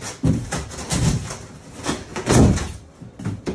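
Flaps of a corrugated cardboard box being folded down and pressed flat by hand: a run of scrapes and thumps, the loudest about two and a half seconds in.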